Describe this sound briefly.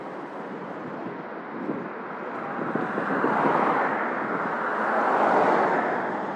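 Road traffic passing close by.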